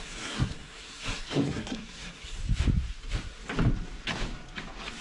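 Work boots tramping through loose hay on a wooden shed floor: rustling and crunching of dry hay with soft thuds of footsteps, roughly two a second, as the hay is spread for calf bedding.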